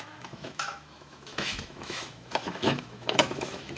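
Handling noise of work on a curtain track and its pull cord: irregular light knocks, rubs and rustles, a few of them louder in the second half.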